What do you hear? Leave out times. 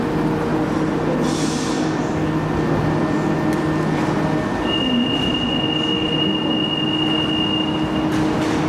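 Alstom NS-93 rubber-tyred metro train standing at the platform, its motors and equipment giving a steady hum over station noise.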